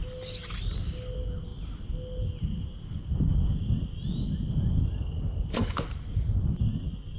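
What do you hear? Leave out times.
Arrows shot from a bow at a hanging target.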